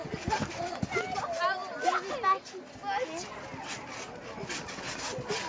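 Children shouting and chattering as they play on a trampoline, with scattered short scraping noises between the voices.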